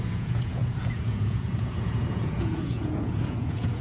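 A car's engine running, heard as a steady low rumble from inside the cabin.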